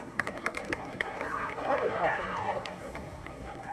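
Several voices shouting and calling out across an outdoor soccer field, overlapping, with a few sharp clicks in between. It gets somewhat quieter near the end.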